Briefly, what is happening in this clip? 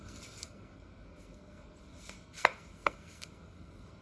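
Handling sounds: two spells of rustling and scraping.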